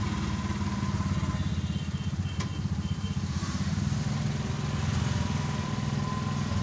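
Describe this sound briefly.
Vehicle engine running steadily, heard from on board as it drives slowly along a street.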